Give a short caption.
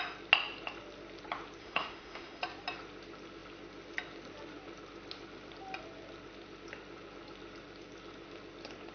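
Chopped shallots and garlic sautéing in a little hot oil in a frying pan, sizzling steadily.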